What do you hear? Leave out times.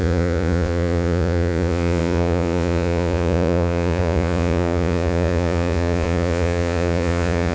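Bajaj Pulsar RS200's single-cylinder engine held at high revs at full speed, about 145 km/h, with heavy wind rush. The engine note creeps up slowly, holds steady.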